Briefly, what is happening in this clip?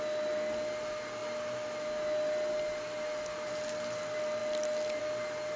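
Small upright vacuum cleaner running steadily on carpet, its motor giving a constant whine over the rush of suction.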